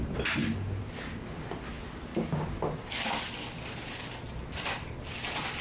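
Cocker spaniel eating meat off a plate, with a string of short wet smacks and clicks of chewing and licking in the first three seconds. These are followed by two longer rustling hisses, about three and five seconds in, as the phone is handled and swung around.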